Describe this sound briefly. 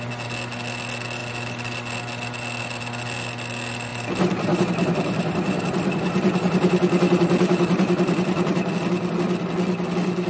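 Grizzly G1007 milling machine's spindle motor running with a steady hum.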